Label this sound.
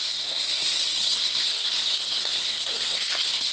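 hiss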